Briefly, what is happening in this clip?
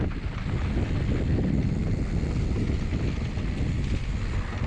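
Mountain bike riding downhill over dirt singletrack and rock slabs: a continuous rumble of tyres and wind on the handlebar-mounted camera, with frequent knocks and rattles from the bike over bumps.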